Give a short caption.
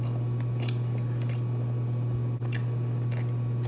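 A person biting and chewing fried chicken wings close to the microphone, with scattered crunches and wet mouth clicks. A steady low hum runs underneath.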